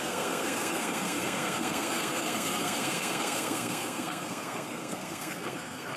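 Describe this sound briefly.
Building-demolition noise played backwards: heavy machinery and falling debris as a dense, noisy rumble.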